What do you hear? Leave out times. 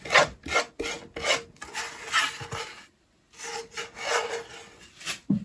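Wooden spatula scraping sticky, freshly cooked peanut brittle out of a pan, in short irregular strokes.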